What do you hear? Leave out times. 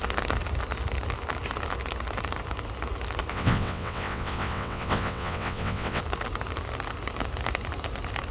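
Rain falling and rainwater dripping and trickling down a rain chain of metal cups, a steady patter dotted with small ticks. A few sharper taps stand out.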